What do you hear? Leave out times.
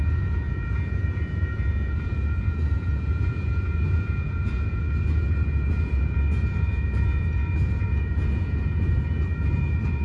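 Freight train's tank cars and boxcars rolling past a grade crossing: a steady low rumble of steel wheels on rail. Several steady high-pitched ringing tones run over the rumble throughout.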